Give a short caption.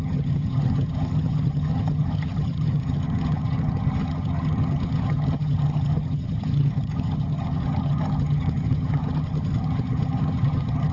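Wind rushing over the microphone of a GoPro on a road racing bicycle riding at race speed in a bunch: a loud, steady low rumble.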